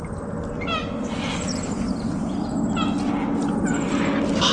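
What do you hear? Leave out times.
Small birds chirping over a calm river.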